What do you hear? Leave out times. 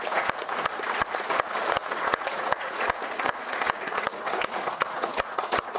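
An audience applauding, steady clapping with loud individual hand claps close by standing out from it.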